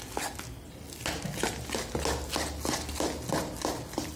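Ground urad dal batter beaten by hand in a steel bowl, a regular slapping about three times a second that settles into a steady rhythm about a second in. The beating whips air into the batter to make it fluffy.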